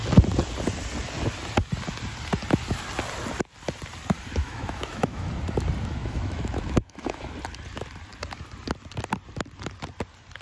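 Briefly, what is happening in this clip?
Rain falling steadily, with many sharp ticks of drops striking the plastic bag sealed over the phone's microphone.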